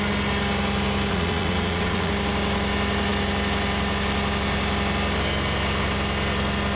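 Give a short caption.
Front-loading garbage truck's diesel engine revved up to drive the hydraulics while the forks hold a dumpster up over the cab, a steady hum.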